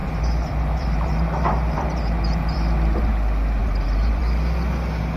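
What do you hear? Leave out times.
Volvo 20-ton-class crawler excavator working: its diesel engine runs steadily with a low drone.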